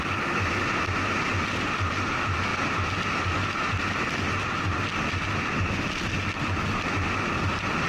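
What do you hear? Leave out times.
Steady rush of wind and road noise from a moving truck, picked up by an action camera mounted on the outside of the body.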